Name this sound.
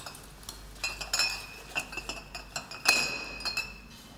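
clinking objects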